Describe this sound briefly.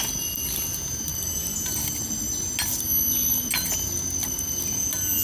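Scattered sharp clicks and taps as metal tongs stir burning charcoal in a steel grill box. A steady high-pitched insect drone runs underneath.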